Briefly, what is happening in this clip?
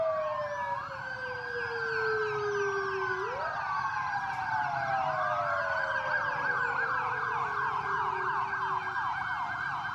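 Several police vehicle sirens sound at once, their wails overlapping: each jumps up and slides slowly down in pitch.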